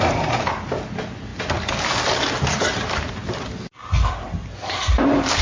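Cuben fiber fabric being handled, giving an irregular crinkly rustle. There is a brief break about four seconds in, then a few soft thumps and more rustling.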